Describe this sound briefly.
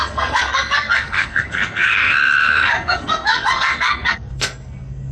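People laughing in quick bursts.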